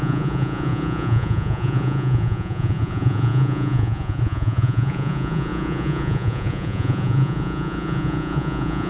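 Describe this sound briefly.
ATV engine running along a dirt trail.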